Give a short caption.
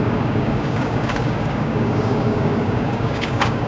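Steady background hum of a snack-shop kitchen, with a few light clicks and taps as crisp toasted sandwich triangles are handled and set down on a paper-lined tray.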